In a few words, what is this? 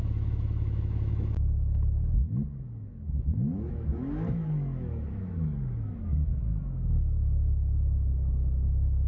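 car engine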